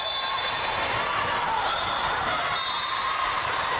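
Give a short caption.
Indoor volleyball rally: a volleyball being hit and bouncing on a hardwood court, sneakers squeaking on the floor, and voices of players and spectators echoing in a large hall. Short high whistle blasts sound several times in the background.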